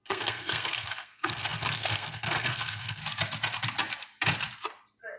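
Salt rattling and grinding against the rim of a glass mug as the rim is salted, in three loud gritty bursts, the middle one nearly three seconds long.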